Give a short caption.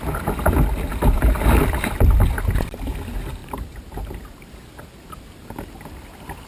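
Kayak paddling through choppy river riffles: water splashing against the bow and paddle strokes.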